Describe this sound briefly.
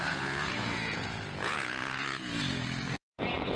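MX1 motocross bike engine revving hard, its pitch rising and falling again and again as the throttle is worked over the jumps.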